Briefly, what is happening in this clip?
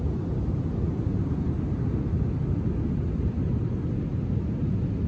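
Storm-driven ocean surf breaking offshore and washing up the beach, a steady low rumble of waves with no pause.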